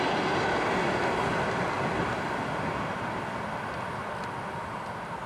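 ER9M electric multiple-unit train rolling away along the track, its steady running noise fading gradually.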